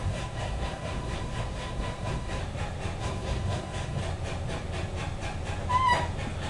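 Electric hub-motor wheel spinning freely on supercapacitor power: a steady hiss-like whir with a faint regular pulse. A brief high squeak about five and a half seconds in.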